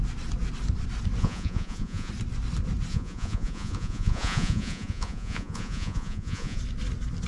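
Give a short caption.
An insulated screwdriver turning the screws of a wall outlet, heard as continuous scratchy rubbing and scraping with fine clicks, louder in places.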